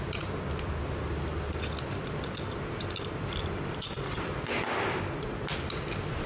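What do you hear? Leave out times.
Allen key and its metal tube lever clinking against the steel bolts of an electric skateboard's rear truck as the bolts are loosened: scattered light metal clicks.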